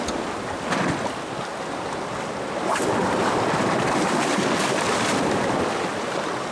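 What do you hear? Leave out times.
Sea waves washing against a rocky shore.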